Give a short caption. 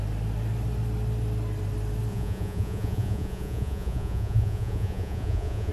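A vehicle engine running steadily with a low rumble.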